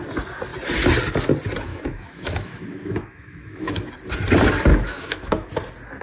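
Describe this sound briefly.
Unboxing handling noise: a cardboard box and its paper and plastic packaging being handled, with irregular rustles, scrapes and knocks that come in bursts.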